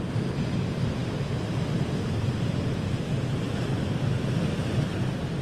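Ocean surf washing in over the rocks of a tide pool at a king tide: a low, steady rush of breaking and swirling water.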